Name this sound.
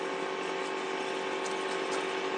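drill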